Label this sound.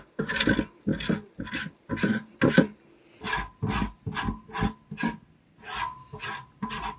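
ladle stirring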